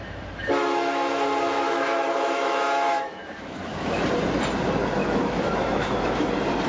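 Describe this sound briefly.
A Norfolk Southern SD70M-2 locomotive's air horn sounds a short chord blast.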